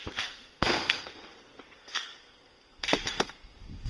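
A string of sharp bangs and clacks, the loudest about half a second in, ringing on briefly after it, with a quick pair between two and a half and three and a half seconds in.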